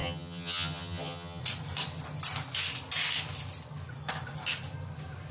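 Chrome-plated metal wall-mixer fittings clinking and knocking against each other and the tiled floor as they are handled and set down: a string of sharp clinks, about eight of them, between a half and four and a half seconds in.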